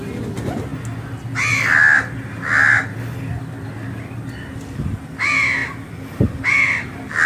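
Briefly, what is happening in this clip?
Crows cawing in short runs of two or three calls.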